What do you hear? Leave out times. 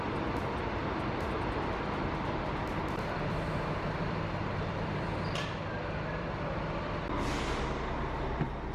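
Diesel engine of a Scania K400 double-decker coach idling steadily.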